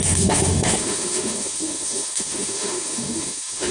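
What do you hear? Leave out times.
Batter sizzling and crackling as it is poured into hot oil with cumin and mustard seeds on a tawa.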